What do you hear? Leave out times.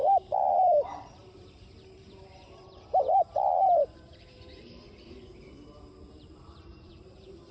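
Spotted dove cooing.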